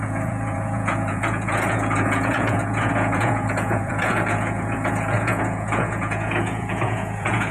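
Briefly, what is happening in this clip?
Tracked mini excavator's diesel engine running steadily under load.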